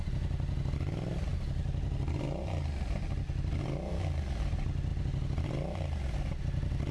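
Yamaha XSR700's 689 cc parallel-twin engine idling loudly with its silencer off, blipped several times so the revs briefly rise and fall.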